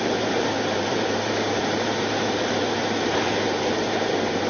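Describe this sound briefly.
Subaru car-engine conversion and propeller of a Zenair CH 701 light aircraft, heard inside the cockpit as a steady loud drone on the landing approach.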